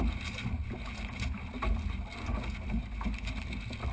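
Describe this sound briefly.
Wind buffeting the microphone and water rushing and splashing along the hull of a small sailing dinghy under way, with scattered sharp knocks.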